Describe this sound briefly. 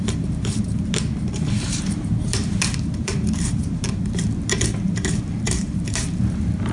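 Fillet knife cutting into a large northern pike behind the head: many small, sharp clicks and crackles as the blade works through skin and bones, over a steady low hum.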